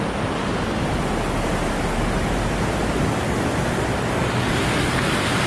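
Steady rush of river water running over rocky rapids and small falls, with a low rumble underneath that drops away about halfway through.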